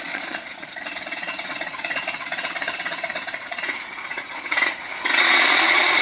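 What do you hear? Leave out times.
Small tractor's engine running hard with a rough, chattering clatter while the tractor is stuck in mud, its wheels spinning without grip.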